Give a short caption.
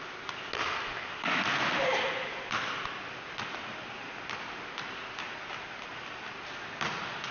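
Soccer ball being struck and bouncing on a hard gym floor: a run of light taps and several sharp thuds.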